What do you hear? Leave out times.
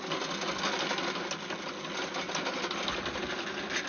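A few faint handling clicks.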